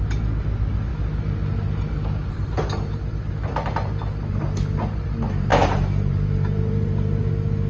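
Forestry forwarder's diesel engine running steadily while its hydraulic crane handles logs with the grapple, with several knocks and clunks from the logs and crane; the loudest clunk comes about five and a half seconds in.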